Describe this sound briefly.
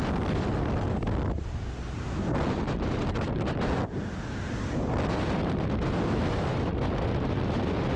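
A propeller jump plane's engine runs steadily with wind rushing past the open door. Later, in freefall, the sound becomes a dense, steady roar of wind on the microphone.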